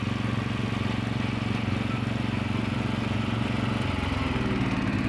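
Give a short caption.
Subaru EH30 9.0 hp single-cylinder OHV engine on a Mikasa MCD-216V walk-behind concrete saw running steadily at low speed.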